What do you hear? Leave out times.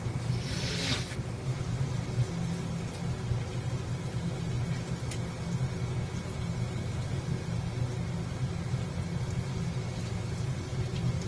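Steady low background rumble.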